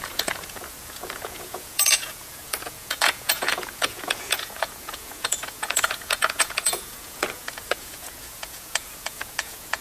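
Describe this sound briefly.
Small metallic clicks and taps of a socket tool working on the spark plug of a Baja 5B's two-stroke engine as the plug is loosened for removal.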